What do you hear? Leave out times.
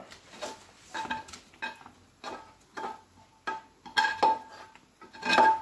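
A black slotted spatula scraping and knocking fried potatoes out of a tilted frying pan into a bowl with a wire sieve, to drain them of oil. It makes a quick, uneven run of clicks and scrapes, some with a faint ring.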